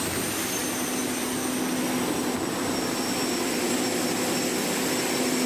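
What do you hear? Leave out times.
A loud, steady machine hum with a high whine above it.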